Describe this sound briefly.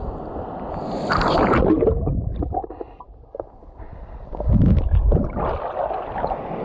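Lake water lapping with wind on the microphone.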